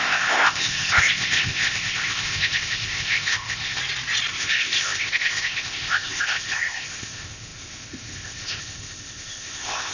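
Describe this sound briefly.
Water from a garden hose spraying against a van's front grille and condenser, splashing off the bumper and dripping onto wet concrete, with scattered clatters and splashes.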